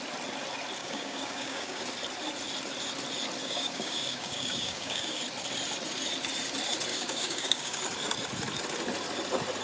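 Mamod Quarry 16 mm-scale live-steam locomotive running on a garden railway, with a steady hiss of steam and a fast mechanical patter, getting louder as it comes closer.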